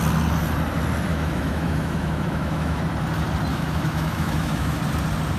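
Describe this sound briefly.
Rice combine harvester's Hino turbo-diesel engine running steadily as the machine drives off and harvests.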